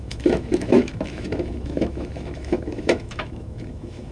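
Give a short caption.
Handling noises: an irregular run of small clicks, taps and rustles from objects moved by hand.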